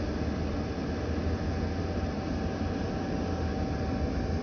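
Dodge Caravan minivan driving, heard from inside the cabin: a steady low engine and road rumble with a thin, even whine held over it.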